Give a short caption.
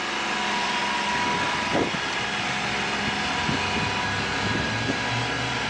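Compact tractor engines running steadily under load while ploughing soil.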